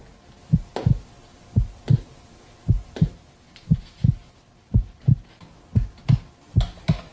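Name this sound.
heartbeat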